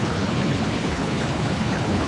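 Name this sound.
fountain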